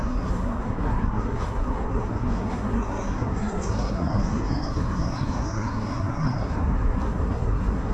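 Steady low background rumble of the city, with a small bird chirping and twittering in a quick run of high notes from about two and a half to six and a half seconds in.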